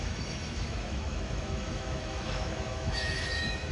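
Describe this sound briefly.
Freight cars of a trash train rolling past at steady speed.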